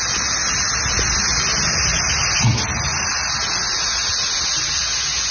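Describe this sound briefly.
Airbrush spraying.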